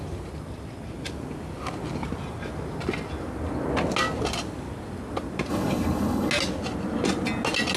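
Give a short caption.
Digging around the root ball of a pine sapling in stony red soil.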